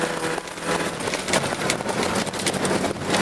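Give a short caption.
Car engine heard from inside the cabin while driving on an ice and snow track.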